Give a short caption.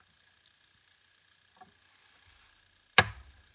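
Small hand tools handled at a workbench during soldering.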